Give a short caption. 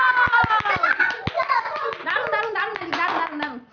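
Children shouting and squealing as they play, one long squeal falling slightly in pitch, over hand claps.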